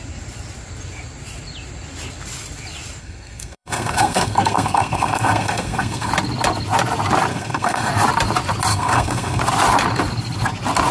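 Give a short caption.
Split bamboo strips clicking, scraping and rustling as they are threaded and woven by hand into a fish-catching basket, in several takes separated by brief breaks.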